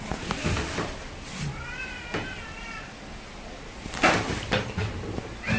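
Cat meowing twice: a wavering call about one and a half seconds in and a shorter one near the end, with a brief loud noise in between.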